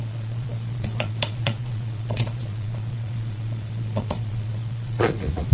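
Lock pick clicking against the pins in the keyway of an old Corbin push-key padlock: a handful of faint, scattered clicks over a low steady hum.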